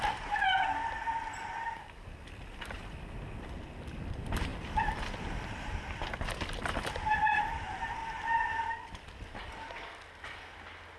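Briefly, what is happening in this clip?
Downhill mountain bike running fast over a dirt trail: tyre and frame rattle with knocks over bumps, and a disc brake squealing in a steady high tone that comes and goes as the brakes are applied.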